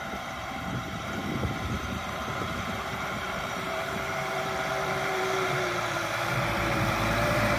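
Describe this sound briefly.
Kubota tractor's diesel engine running while it pulls a disc plow through a muddy paddy.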